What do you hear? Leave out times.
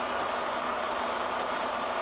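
Semi-truck diesel engine idling steadily close by, an even, unbroken drone.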